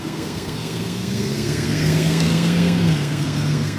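Car on the street driving past, a steady low engine hum with tyre noise that swells over the first two to three seconds and eases off near the end.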